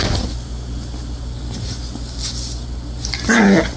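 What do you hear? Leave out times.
Two Yorkshire terriers play-fighting, giving short bursts of growling.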